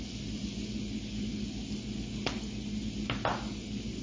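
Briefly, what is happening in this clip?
Butter and minced garlic sizzling gently in a pan.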